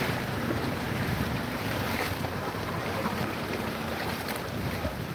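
Steady rush of cyclone wind buffeting the microphone, mixed with the wash of knee-deep floodwater.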